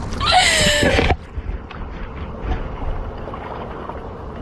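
A woman's short burst of laughter about half a second in, then wind rumbling on the microphone over light paddle splashes from a tandem kayak.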